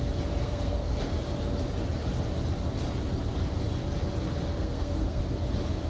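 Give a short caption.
Steady din of fish-processing machinery and conveyors running, with a constant hum running through it.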